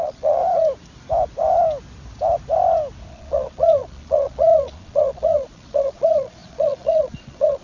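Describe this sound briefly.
Spotted doves cooing.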